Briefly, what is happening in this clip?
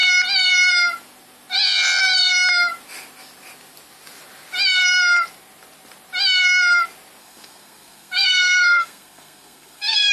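Cat meows repeated over and over, each a short call of much the same shape.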